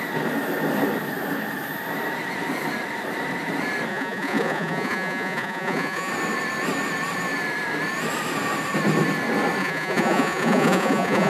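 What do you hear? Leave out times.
JR 811-series electric train running, heard from inside the driver's cab: a steady high whine throughout.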